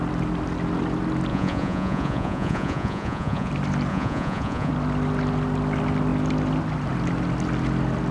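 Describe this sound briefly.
A distant motor droning steadily, its pitch wavering slowly, over a constant wash of water and wind noise.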